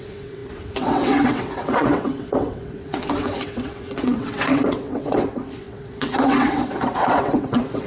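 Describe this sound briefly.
Metal slotted spoon scraping and knocking against a steel pot while meat is stirred in its cooking broth, with clinks of a glass pot lid.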